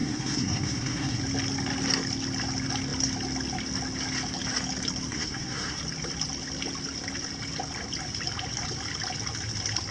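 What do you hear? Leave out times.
Steady trickle of shallow water running over wet concrete.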